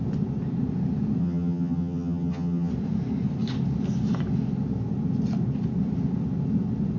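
A steady low background hum, with a few faint light rustles and taps of paper stickers being peeled from their sheet and pressed onto a planner page.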